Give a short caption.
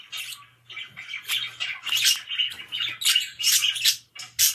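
Budgerigars warbling and chattering steadily.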